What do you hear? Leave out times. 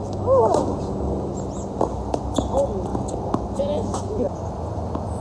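Tennis ball struck by racket strings and bouncing on a hard court during points.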